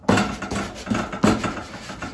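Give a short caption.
Dry pastel stick scratching and rubbing across Stonehenge drawing paper in short, irregular strokes.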